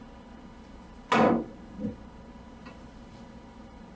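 A cue striking the cue ball on a three-cushion billiard table: one sharp, loud click about a second in, followed under a second later by a softer knock as the ball travels.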